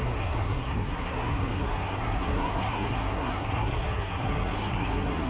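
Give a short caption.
Steady rushing wind and road noise from a road bicycle moving at speed, with motor traffic passing alongside.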